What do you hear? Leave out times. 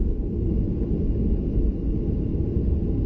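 Cabin noise of a Boeing 737-800 on the ground: the CFM56 jet engines and the airframe make a steady, loud, deep rumble.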